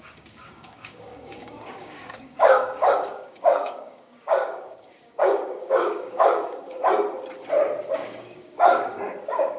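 A dog barking repeatedly: about a dozen loud barks in quick succession, starting about two and a half seconds in.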